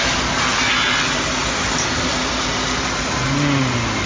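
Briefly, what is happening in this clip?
Construction-site background noise: a steady low machinery hum over a constant rumble and hiss.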